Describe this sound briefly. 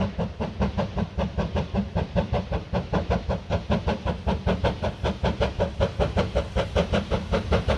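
USATC S160 2-8-0 steam locomotive working hard up a gradient, its chimney exhaust beating in a fast, even rhythm that grows louder as it draws close.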